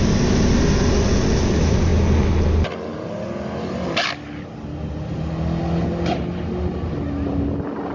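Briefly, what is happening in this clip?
Turbocharged two-valve V8 of a Ford Mustang Bullitt at full throttle on a quarter-mile drag pass, loud and deep as heard inside the cabin.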